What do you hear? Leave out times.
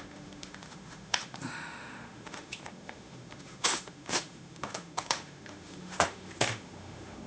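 Clear plastic blister packaging being pried open and handled, giving a scattered run of clicks and crackles.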